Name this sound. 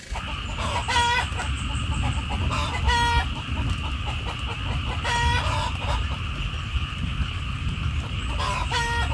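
chicken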